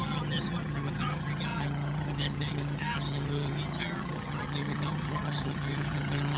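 Small engine of a Cormidi C85 tracked mini dumper running steadily as the machine is driven, with a man's voice talking over it.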